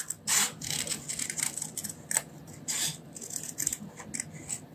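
Small craft scissors snipping around a stamped paper image: a series of short, irregular snips as the paper is turned against the blades.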